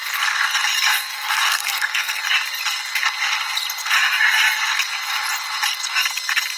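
Copic marker nib rubbing across a sketch card in short colouring strokes, a soft scratchy scraping that comes and goes every second or so.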